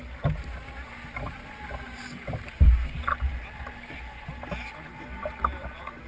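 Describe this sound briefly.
Choppy water lapping and slapping against the hull of a model powerboat sitting at a pontoon, with irregular low thumps.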